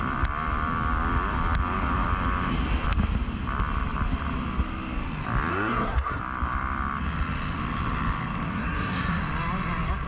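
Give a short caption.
Motocross bike engine running hard, its pitch rising and falling several times as the throttle opens and closes.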